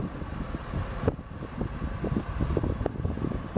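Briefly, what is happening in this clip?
Heavy wind buffeting the microphone in irregular gusts, over the steady running of the truck's Cummins 10-litre inline-six diesel engine.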